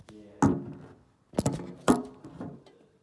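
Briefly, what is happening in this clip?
Handling knocks and thuds as the camera is set in place: a few light clicks.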